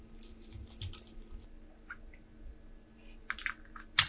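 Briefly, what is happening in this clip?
Scattered small clicks and taps of a screwdriver, plastic pry tool and small plastic and metal parts as a laptop's internals are taken apart.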